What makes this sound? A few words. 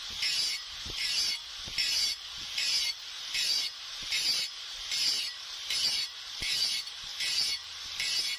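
blade scraping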